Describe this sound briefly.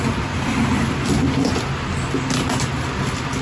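A knife scraping and slicing through the packing tape on a cardboard box.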